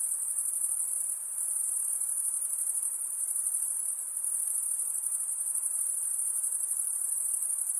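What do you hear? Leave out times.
A dense chorus of night insects: a steady, high-pitched shrill that runs on without a break.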